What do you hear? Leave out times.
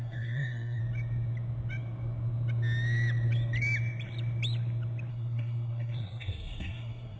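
Pair of bald eagles trilling in repeated runs of high, falling chittering notes at another eagle flying past, over a steady low hum.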